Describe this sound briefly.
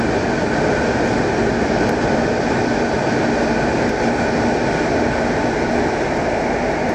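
Electric passenger train running along the platform of an enclosed underground station: a steady rumble of wheels on rail with a constant electric motor whine on top.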